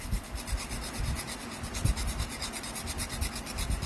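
Small flex-blade knife rubbed quickly back and forth, spine side down, on 220-grit sandpaper glued to a wooden board, about seven scraping strokes a second: the broken tip is being ground back into a point.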